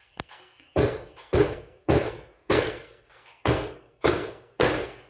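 Hammer blows at a steady pace of about two a second, each sharp strike ringing briefly before the next.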